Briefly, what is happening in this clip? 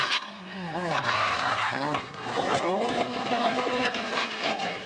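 Rally cars being driven hard on a tarmac stage, the engines revving up and dropping back again and again through gear changes and braking. Several separate passes follow one another, each breaking off abruptly.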